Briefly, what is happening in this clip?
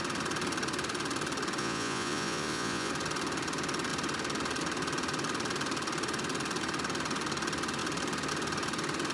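Film projector running steadily, a continuous mechanical whir with no pauses, accompanying silent home-movie film.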